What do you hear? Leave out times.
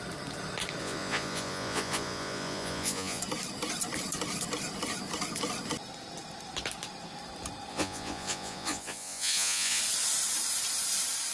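A wire whisk beating French toast batter in an aluminium pot, scraping and clinking against the metal, with sharper clinks of metal tongs on the pot.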